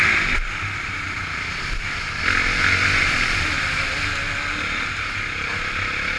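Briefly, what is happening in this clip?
Honda CRF450 motocross bike's single-cylinder four-stroke engine running hard around a dirt track.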